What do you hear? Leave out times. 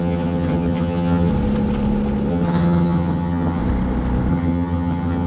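Old 8 hp outboard motor running steadily as it pushes a small catamaran under way.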